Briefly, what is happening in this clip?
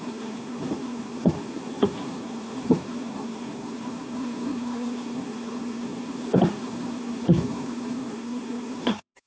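Scattered sharp knocks and clatter of someone working at a kitchen counter.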